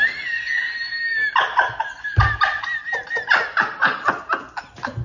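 Two women laughing hard: a high held squeal for the first second or so, then a rapid run of breathy laughter pulses, about four to five a second, tapering off near the end. A low thump about two and a half seconds in.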